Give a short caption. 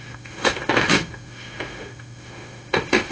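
A few short, sharp clicks and knocks, about four in two pairs, from autographed hockey pucks being handled and put away on a desk.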